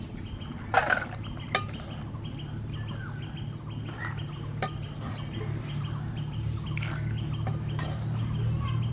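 Boiled yellow peas and potatoes being tipped from a pan into a stainless steel bowl, with sharp metal clinks about one and a half and four and a half seconds in. Birds chirp around it, and a low steady hum grows louder toward the end.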